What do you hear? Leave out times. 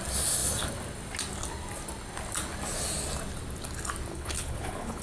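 Close-miked eating sounds of rice and curry eaten by hand: chewing and wet mouth noises, with squishing as fingers mix the rice into the thin rasam on the plate. Scattered sharp clicks and smacks throughout.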